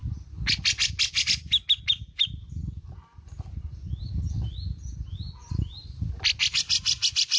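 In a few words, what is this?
bulbul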